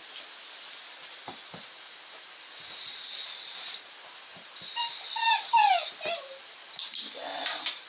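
A young puppy whining in high-pitched whimpers, three bouts of crying, the middle one with cries falling in pitch. Two sharp clicks come near the end.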